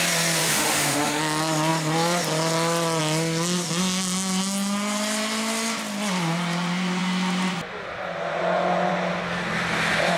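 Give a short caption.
Lada 2107 rally car's four-cylinder engine running hard at high revs, its pitch rising and falling with throttle and gear changes.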